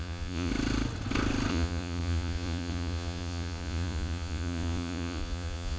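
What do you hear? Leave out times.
ATV (quad bike) engine running under way on a dirt trail, its drone rising and falling with the throttle, with a few sharp knocks and rattles from the bumps along the way.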